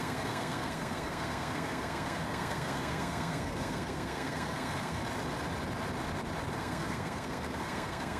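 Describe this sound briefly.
Steady engine and road noise of a moving road vehicle, heard from on board.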